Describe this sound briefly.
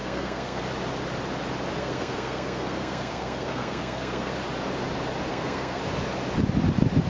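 Sea surf washing steadily against the shore, with a faint low steady hum underneath.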